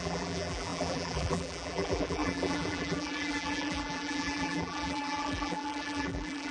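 An express train running through a station without stopping: rumble and clickety-clack of the coaches on the track, with the horn joining about two seconds in as one long steady blast that breaks off briefly near the end.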